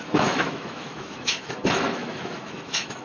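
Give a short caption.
Forging hammer striking a red-hot steel billet on the anvil, upsetting it.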